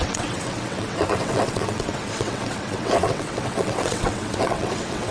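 Pen writing on paper: faint, short scratching strokes with small ticks between them.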